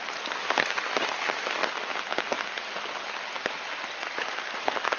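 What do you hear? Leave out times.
Steady rain falling on the leaves of a broadleaf forest: an even hiss of many small drops ticking on foliage, with no lulls.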